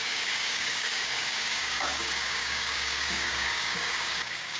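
Chicken cubes, onion, bell peppers and carrot sizzling in a hot frying pan, with a single knock about one and a half seconds in. The sizzle eases a little near the end.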